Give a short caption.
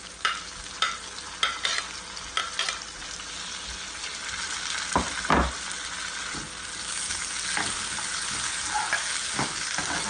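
Chopped onions sizzling in hot oil in a metal pan.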